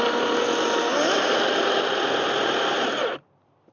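DeWalt 60V brushless battery chainsaw running at full speed, cutting a notch into a madrone log, with a steady high whine. It stops suddenly about three seconds in and then runs again briefly near the end.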